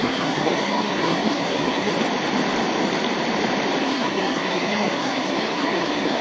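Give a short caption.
Fast, shallow rocky river running over boulders and riffles: a steady, even rush of water.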